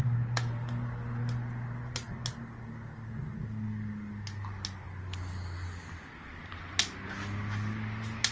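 Wood-fired rocket stove burning hard: a low droning hum that wavers in pitch and strength, with scattered sharp crackles.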